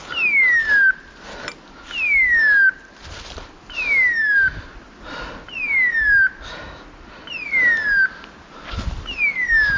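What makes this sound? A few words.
beeper collar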